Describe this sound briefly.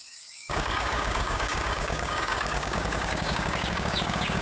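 Small DC motor driving a miniature water pump, running with a steady whirring noise, cutting off abruptly and starting up again later. Birds chirp during the quiet gap.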